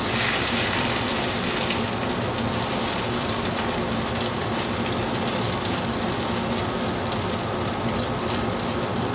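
Tuna fishcakes sizzling steadily in a shallow pan of hot oil as they fry on their second side, swelling a little about half a second in.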